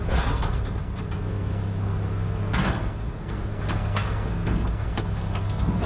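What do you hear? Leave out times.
Diesel engine of a scrap-yard material handler running steadily.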